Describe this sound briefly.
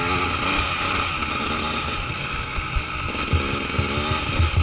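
Off-road dirt bike engine revving, its pitch rising and falling again and again as the throttle is worked over rough ground, with knocks from the bike jolting over bumps.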